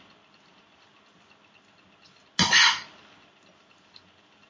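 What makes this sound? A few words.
stirring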